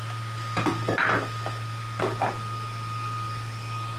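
A few knocks and clinks of kitchen things being handled beside an electric blender that is not running: a pair about half a second in and another pair about two seconds in. Under them runs a steady low hum.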